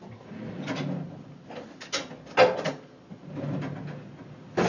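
Kitchenware being handled: a few sharp knocks and clinks with low rummaging noise between them, and a quick run of clatters near the end.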